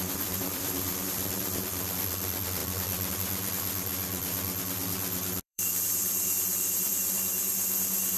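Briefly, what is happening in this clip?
Ultrasonic cleaning tank running with its liquid-circulation pump.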